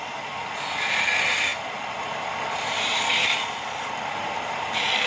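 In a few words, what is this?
wood lathe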